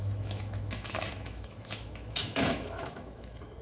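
Kitchen knife slitting open plastic vacuum packaging on a wooden cutting board: scraping and rustling with a few sharp clicks and clatters, the loudest about two and a half seconds in.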